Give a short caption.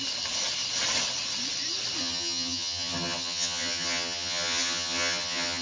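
Steady high hiss of rural outdoor ambience.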